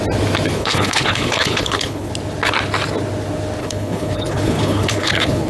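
Short crackles and clicks of a plastic praline tray as chocolates are picked out of it one at a time and set on a glazed cake, in irregular clusters over a steady low hum.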